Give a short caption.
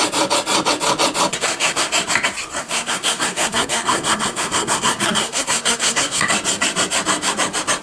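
Sanding block rubbed in rapid back-and-forth strokes over the wooden stringers and bulkhead edges of a model boat hull frame, fairing the stringers to the bulkhead lines.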